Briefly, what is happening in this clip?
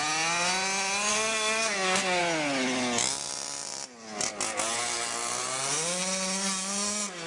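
1/5-scale HPI Baja RC truck's small two-stroke gas engine running hard.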